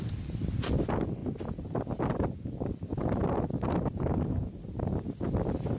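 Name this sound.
wind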